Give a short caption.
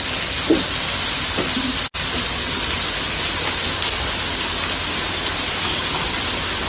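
Chopped onion frying in olive oil in a pan: a steady sizzle, with a few short knocks and pops now and then.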